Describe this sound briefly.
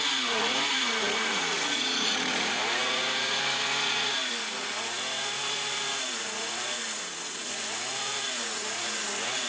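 Chainsaw carving wood.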